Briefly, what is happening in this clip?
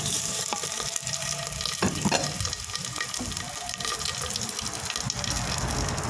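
Raw chicken pieces tipped into hot oil and frying onions in a clay pot.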